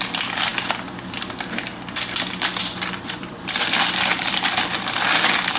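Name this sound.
rustling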